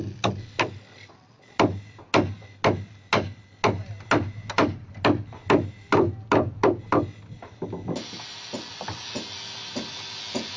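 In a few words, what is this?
hammer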